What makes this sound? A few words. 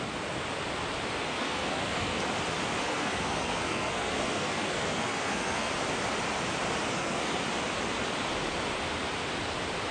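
stream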